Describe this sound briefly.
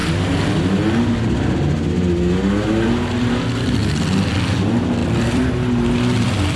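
Several demolition derby pickup and van engines running at once, their pitch rising and falling as they rev and accelerate through the mud.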